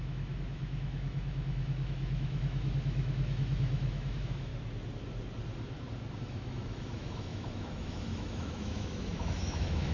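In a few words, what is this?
diesel locomotive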